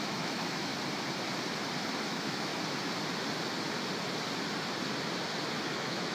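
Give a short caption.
Brown river in spate rushing through rapids: a loud, steady rush of white water.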